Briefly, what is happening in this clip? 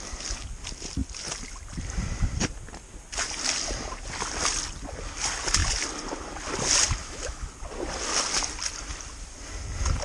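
Shallow swamp water and mud splashing and sloshing as a trapped beaver is dragged out by hand, with boots squelching in the mud.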